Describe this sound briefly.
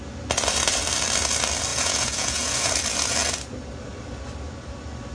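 Wire-feed welder laying a bead.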